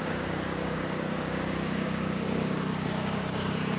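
Loncin 212cc single-cylinder four-stroke snowblower engine running steadily, freshly cold-started after sitting about two months.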